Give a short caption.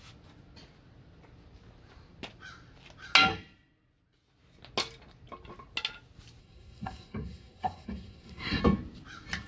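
Scattered metal clanks and knocks from a pry bar and tools working on a heavy truck's rear wheel end and brake drum, with bird calls, crow-like caws, at times.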